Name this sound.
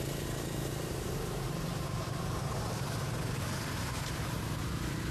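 motor vehicle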